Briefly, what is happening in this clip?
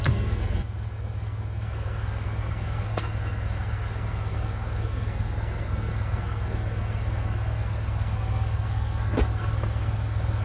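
Steady low drone of an idling semi-truck, heard from inside the sleeper cab.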